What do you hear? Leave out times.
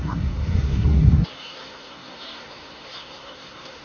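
Chickens calling, over a loud low rumble.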